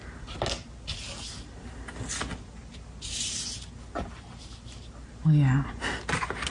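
Tarot cards being dealt one by one onto a cloth-covered table: a few faint soft taps and a brief papery slide.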